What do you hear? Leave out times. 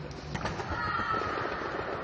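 Sharp slaps and thuds of a pencak silat doubles routine.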